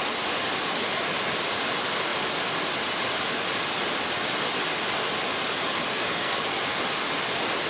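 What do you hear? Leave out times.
River water pouring over a mill dam's spillway and crashing down a rocky cascade: a loud, steady rush of whitewater.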